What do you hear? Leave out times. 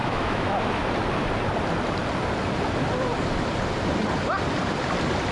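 Swift floodwater of a rain-swollen stream rushing steadily.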